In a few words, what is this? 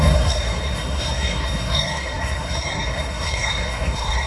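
locomotive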